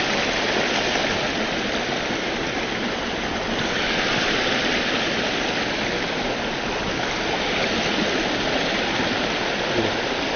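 Shallow creek water rushing steadily over rocks and small drops, a little louder for a moment about three and a half seconds in.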